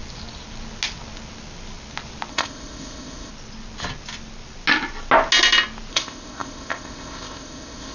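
Light clicks and scrapes of a small metal spoon working vegan eggs out of a silicone egg mold, with a louder run of clinks and scraping about halfway through.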